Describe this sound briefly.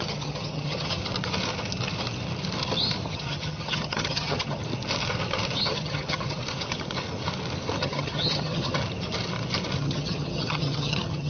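Whitetail deer eating feed from a pan feeder close to the microphone: irregular crunching chews and small clicks and taps of muzzles against the pan.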